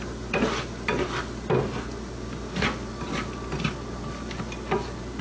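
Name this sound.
frying pan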